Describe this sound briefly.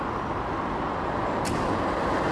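Road traffic: several cars pass one after another, each swelling and fading over a steady background of traffic noise.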